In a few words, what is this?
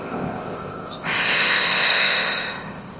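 breathing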